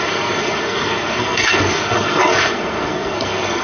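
Cabbage sizzling steadily in a hot pan on a countertop electric burner. About one and a half and two and a half seconds in come two short scraping clinks of a utensil against the pan as the cabbage is flipped.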